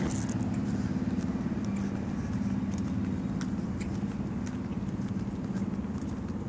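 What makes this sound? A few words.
traffic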